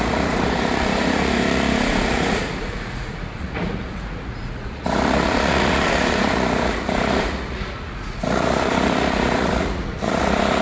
New Taipei City, Taiwan - The construction of a building site